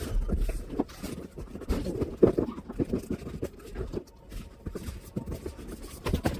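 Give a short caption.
Cardboard shipping box being opened and handled by hand: flaps scraping and bending, with irregular rustles and knocks.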